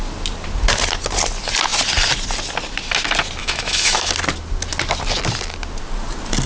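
Paper envelope being torn open and the folded card inside pulled out and opened: a run of short paper rips and rustles.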